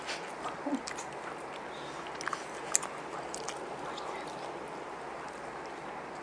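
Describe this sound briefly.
Eating sounds: people chewing chicken biryani and working the rice by hand, with scattered small clicks and mouth smacks over a steady background hiss.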